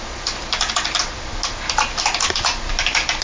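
Computer keyboard being typed on: a run of quick, irregular keystrokes over a faint, steady low hum.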